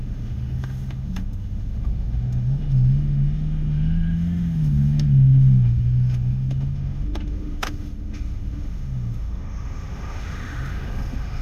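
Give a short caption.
An off-road 4x4's engine working under load, its pitch rising and falling with the throttle.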